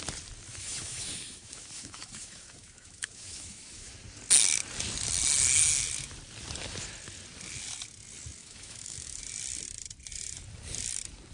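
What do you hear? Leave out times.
Fishing reel's clicker ratcheting in stretches as line is paid out behind an in-line planer board.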